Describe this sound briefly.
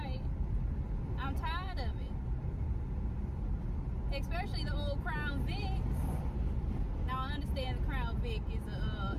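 A woman talking inside a moving car over the steady low rumble of road and wind noise in the cabin.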